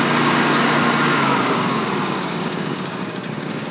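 Kawasaki FH500V V-twin propane engine revved up and running smoothly, then easing off with its pitch falling in the second half. It now revs like it's supposed to, its PCV tube glued back in place after it had come loose into the carburettor throat and caused the missing and lack of power.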